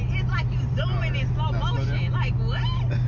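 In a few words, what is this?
car engine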